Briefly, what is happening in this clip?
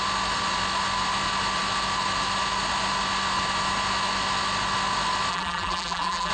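Hair dryer running steadily: a constant rush of blown air with a steady motor whine and hum, never changing in speed or level.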